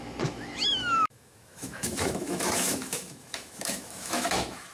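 A kitten gives a short, falling mew just after a click. Then a louder stretch of harsh, noisy cat sounds comes in several pulses over about three seconds.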